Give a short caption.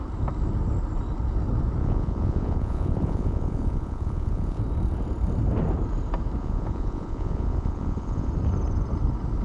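Steady wind buffeting a handlebar-mounted camera's microphone on a moving bicycle, a heavy low rumble mixed with tyre noise on asphalt.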